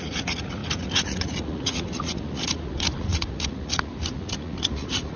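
Knife blade scraping the scales off a fish on a wooden board: quick, irregular scraping clicks, several a second.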